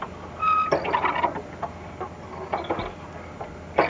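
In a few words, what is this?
swing chains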